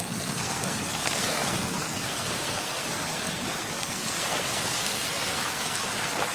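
River water flowing steadily: an even rushing noise.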